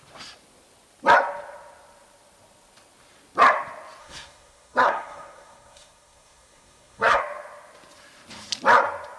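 Large black-and-tan dog barking in single, sharp barks, five loud ones spaced one to two seconds apart with a few fainter ones between, each dying away briefly afterwards.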